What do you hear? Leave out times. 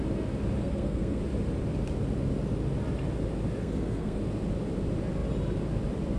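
A steady low rumble with a low mechanical hum that fades in and out, and a single knock late on.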